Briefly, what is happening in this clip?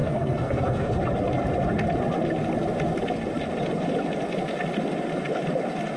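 Steady, dense low underwater-style rumble, with a few slow falling moans like distant whale calls.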